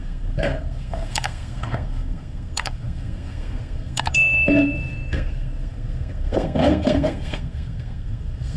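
Light clicks and knocks of bowls and dishes being handled and set down, with a short high ringing ding about halfway through and a louder clatter a little later.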